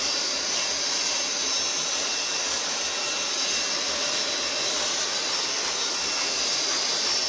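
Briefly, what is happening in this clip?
Troy-Bilt electric leaf blower running steadily at full speed: a loud rush of air with a high whine from its motor and fan. The blower has been freshly fitted with a new 608Z bearing after its old one was destroyed.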